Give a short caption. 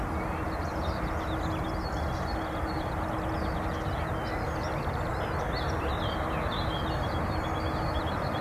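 Birds chirping and calling over the steady hum of distant jet aircraft engines.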